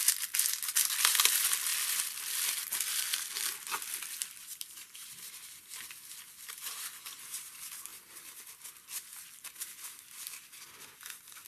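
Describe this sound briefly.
Bubble wrap and thin plastic wrapping crinkling as hands unwrap a small part.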